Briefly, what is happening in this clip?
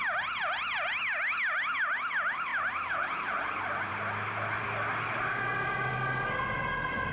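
Volkswagen Crafter ambulance's siren sounding a fast rising-and-falling yelp.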